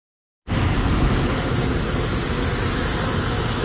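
Silent for about half a second, then a steady outdoor rumble and hiss with no clear engine note, heaviest in the low end.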